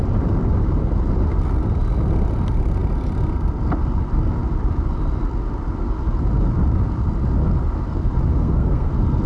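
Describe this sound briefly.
Loud, steady wind rush buffeting the microphone of a handlebar-mounted camera on a moving bicycle, a low, even rumble.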